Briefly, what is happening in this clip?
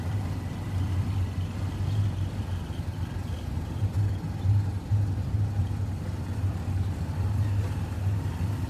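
A motor vehicle's engine running steadily with a low drone, heard from on board as it moves along a street.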